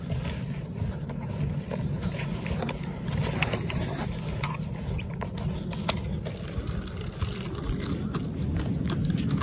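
Footsteps crunching in fresh snow, an irregular run of small crunches over a steady low rumble.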